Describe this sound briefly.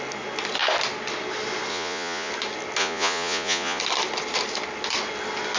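Rummaging through tools and small parts on a workbench: irregular clicks, knocks and clatter of hard objects being moved.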